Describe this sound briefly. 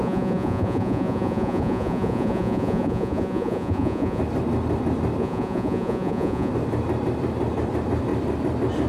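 JR East 113 series electric train running at speed, heard from aboard motor car MoHa 113-1103: a steady rumble of wheels on rail and traction motors, with rail-joint clickety-clack and the knocking of a flat spot on a wheel.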